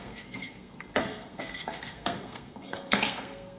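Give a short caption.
Steel spoon stirring a thick paste in a small stainless steel bowl, with irregular clinks and scrapes of metal on metal.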